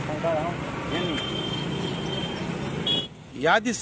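Busy street background: steady traffic noise with scattered voices of people around, and a faint steady high tone for about a second in the middle. A little after three seconds it cuts off suddenly, and a man's clear speaking voice begins just before the end.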